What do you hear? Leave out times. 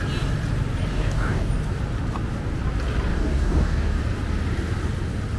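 Steady street traffic rumble.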